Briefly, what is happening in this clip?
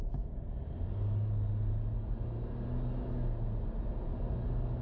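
Cabin sound of a 2023 Ford Everest's 3.0-litre turbo-diesel V6 accelerating hard from standstill, its note climbing and dropping back with each upshift of the 10-speed automatic.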